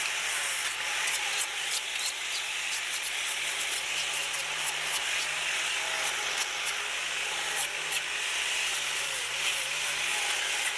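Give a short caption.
Handheld electric grinder with a sanding disc abrading carved pine: a steady, gritty hiss of abrasive on wood over a low motor hum that wavers slightly as the tool is pressed in.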